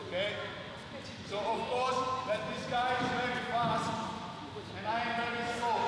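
Several people talking in a large sports hall, voices echoing off the walls.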